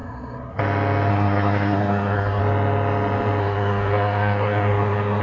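A steady mechanical drone, like an engine running at constant speed, that cuts in abruptly about half a second in and stops suddenly near the end.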